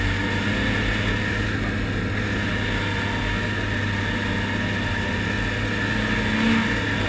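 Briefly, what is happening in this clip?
Ski-Doo Renegade 1200 snowmobile's four-stroke three-cylinder engine running under way at a steady pitch.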